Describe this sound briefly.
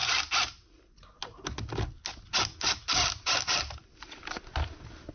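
Screwdriver work on a geothermal flow center's fittings: several runs of rapid clicks, with scattered scrapes and knocks between.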